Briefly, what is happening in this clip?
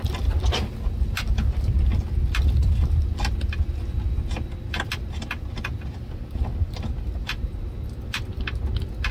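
Irregular light metallic clicks and rattles from hand work inside a car door shell, as the two 10 mm bolts holding the window glass to the window regulator are spun out, over a low background rumble.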